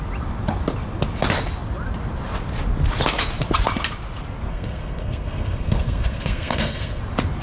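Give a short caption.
Cricket nets: repeated sharp cracks of bats striking cricket balls, more than a dozen, irregularly spaced, with faint voices in the background.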